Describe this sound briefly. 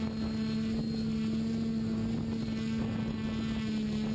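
Quadcopter drone's motors and propellers humming steadily, heard from the drone's own camera, over a rush of air.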